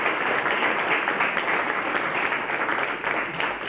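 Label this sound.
applause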